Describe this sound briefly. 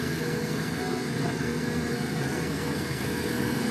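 SDLG crawler excavator's diesel engine running steadily under load as it digs soil and loads it into a dump truck, its note shifting a little as the hydraulics work.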